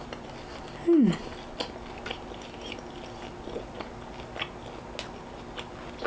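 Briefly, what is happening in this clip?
Close-up crunching and chewing of a crispy fried pizza crust: many short crackling crunches.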